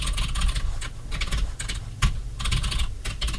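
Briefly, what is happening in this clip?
Continuous fast typing on a computer keyboard: rapid key clicks with a few short pauses.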